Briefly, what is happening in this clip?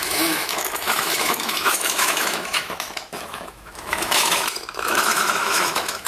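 Plastic Lego bricks clattering and clicking against each other and against the plastic bucket of a Bruder toy excavator as it scoops and pushes them across a play mat.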